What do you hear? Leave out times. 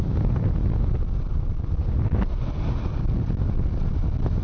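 Wind rushing and buffeting over the microphone of a rider on a moving bicycle: a steady low rumble.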